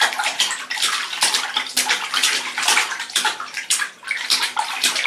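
A baby splashing in a plastic baby bathtub, slapping the water with his hand in a quick, irregular run of splashes, about three a second, with a short lull about three and a half seconds in.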